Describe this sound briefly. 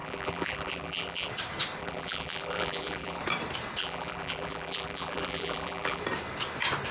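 Close-up eating sounds of a steamed bun (baozi) being bitten and chewed.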